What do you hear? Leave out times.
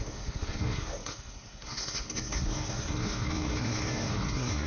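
Motorcycle engine ticking over with a pulsing beat.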